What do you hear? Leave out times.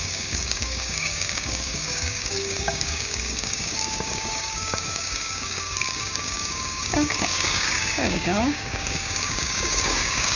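Onion-tomato masala sizzling steadily in a nonstick frying pan while crumbled paneer is scraped in off a plate with a wooden spatula and stirred through, with a few light scrapes and taps of the spatula.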